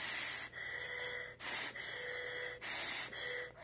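Breathing through the mouthpiece of an asthma spacer (valved holding chamber): three loud, airy breaths about a second and a half apart, with softer breathing between them.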